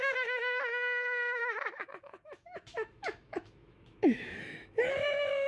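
A man's exaggerated high falsetto laughter: a long held note for about two seconds, then short broken bursts, then another long held note near the end.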